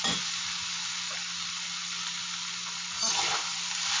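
Pancit noodles sizzling in a hot wok as they are tossed and stirred with two ladles, under a steady low hum. A ladle knocks sharply against the wok about a quarter second in and again about three seconds in.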